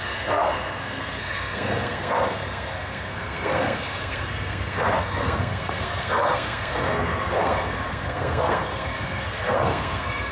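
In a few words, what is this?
steam locomotive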